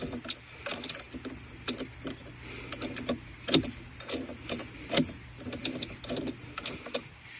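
Small wooden blocks inside a wooden puzzle lock pushed around with a thin pick: faint, irregular clicks and scrapes of the tool and blocks against wood and the plastic cover, with two sharper clicks about halfway through.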